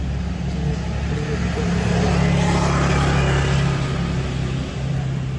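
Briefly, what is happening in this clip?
Motor scooter passing close by.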